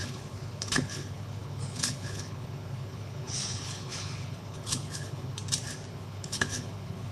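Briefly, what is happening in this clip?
Kitchen knife cutting shallots on a wooden chopping board.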